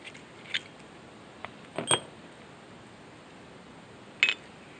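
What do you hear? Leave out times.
Screwdriver and small parts working against an electric winch's plastic gearbox housing during disassembly: faint scraping and light clicks.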